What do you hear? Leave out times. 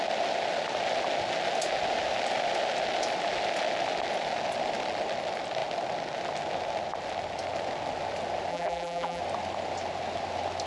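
Steady rain falling, with scattered sharper drip ticks, easing slightly as it goes on.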